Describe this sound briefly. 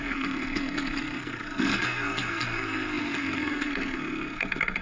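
Yamaha Blaster ATV's single-cylinder two-stroke engine running hard.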